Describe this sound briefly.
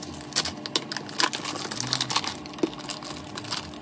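Plastic film packaging of ground bison crinkling and tearing as it is peeled open by hand, a fast run of short crackles.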